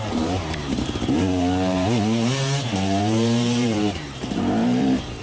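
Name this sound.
motorcycle engine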